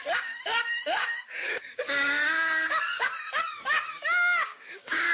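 A person laughing hard in rapid repeated bursts, with a long high-pitched squeal of laughter near the end.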